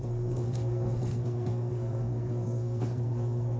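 A steady low hum with a few faint soft clicks from chewing.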